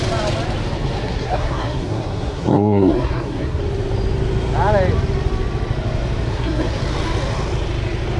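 Motorbike engine idling steadily under market voices, with one short loud call about two and a half seconds in.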